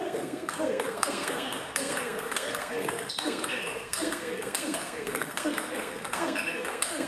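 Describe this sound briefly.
Table tennis balls struck in quick succession during a multiball drill. Each ball gives a sharp click off a rubber-faced racket and off the table, in a fast, steady rhythm.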